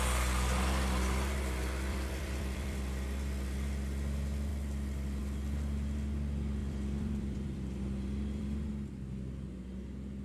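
Fire engine running as it drives off along a dirt forest track, a steady low engine note that fades away in the last few seconds.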